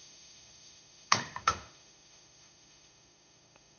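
Beaten eggs sizzling faintly in a hot non-stick frying pan, with two sharp knocks a quarter second apart about a second in.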